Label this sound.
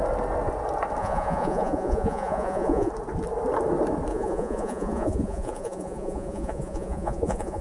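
water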